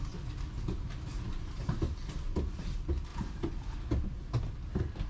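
Double-decker bus standing with its engine idling, heard from the upper deck: a steady low rumble with irregular rattles and knocks, a few each second.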